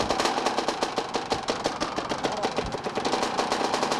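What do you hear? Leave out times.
Dirt bike engine running and revving, its pitch rising and falling several times as the bike is ridden off.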